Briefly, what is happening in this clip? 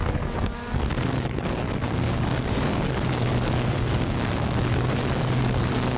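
Six electric motors and propellers of a DJI Flamewheel F550 hexacopter droning steadily in a hover, heard from the GoPro mounted on the craft, with wind buffeting the microphone.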